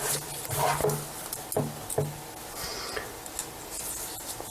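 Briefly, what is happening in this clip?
Small clicks and scrapes of a screwdriver and hands working on the partly dismantled barrel of a Sigma 10-20mm lens.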